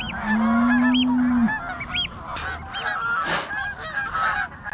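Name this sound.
goose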